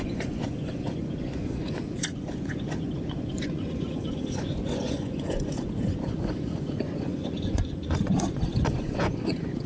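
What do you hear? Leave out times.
Hand-eating sounds of a rice crepe (banh chheaov) meal. There is wet chewing and mouth noise, with scattered short clicks and scrapes as fingers tear pieces of the crepe and bean sprouts and handle leaves. Underneath is a steady low background noise.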